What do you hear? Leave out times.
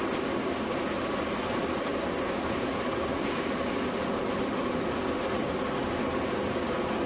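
Moscow Metro train running, heard from inside the carriage: a steady, loud running noise with a constant hum.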